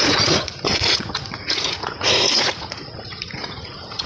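Eating sounds from tender palmyra fruit (ice apple, nungu) being bitten and sucked straight from the cut fruit, in three short noisy bursts.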